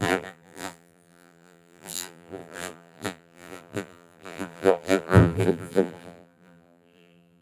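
Cardboard boxes being handled: a stove's product box is pulled out of a cardboard shipping carton, with a run of scrapes, taps and knocks, the heaviest cluster and a dull thump about four and a half to five and a half seconds in, then quiet.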